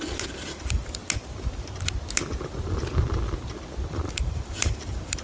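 Hand lighter being struck over and over, about five sharp clicks at uneven intervals, as it is held to kindling paper under charcoal that is slow to catch.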